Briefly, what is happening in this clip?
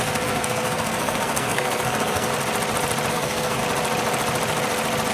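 Embroidery machine stitching: a fast, even mechanical chatter over a constant hum, with no let-up.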